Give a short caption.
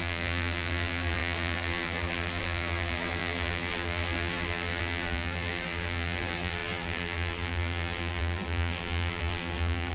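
Indo Farm 3065 DI tractor's diesel engine running as its front loader carries and raises a bucket of cotton.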